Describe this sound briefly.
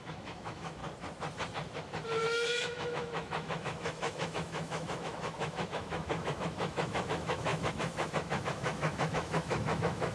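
Small saddle-tank steam locomotive working hard toward the listener, its chimney exhaust beating in a steady rhythm that grows louder as it nears.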